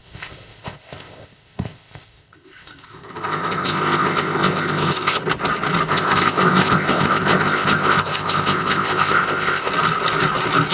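Bench-mounted hand-crank pencil sharpener being cranked with a pencil in it, its cutters grinding steadily with a fine rapid chatter for about eight seconds, then stopping suddenly. A few light handling clicks come before it starts.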